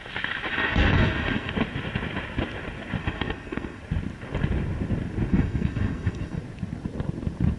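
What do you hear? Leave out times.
Close thunder.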